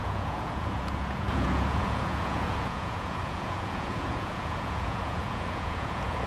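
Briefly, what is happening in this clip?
Steady outdoor background noise: a low rumble with an even hiss over it and no distinct events.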